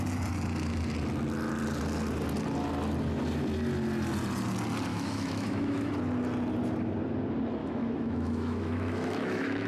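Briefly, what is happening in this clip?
Vintage modified race cars running practice laps on a short oval. Their engine notes rise and fall in repeated sweeps as they come around and pass, several overlapping at once.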